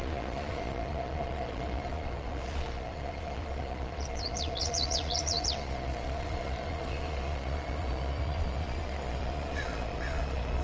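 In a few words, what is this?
freight train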